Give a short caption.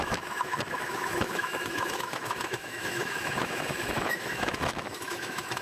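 Small electric seafront railway car running along its track: a steady high whine over a rattle of wheels and bodywork, with many scattered clicks.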